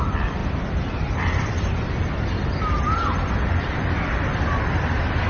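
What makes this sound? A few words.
bird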